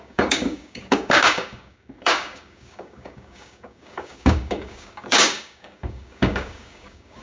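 Plastic housing panels of a Philips Marathon Ultimate FC9924 vacuum cleaner being pressed and snapped together, a string of irregular sharp clicks and knocks.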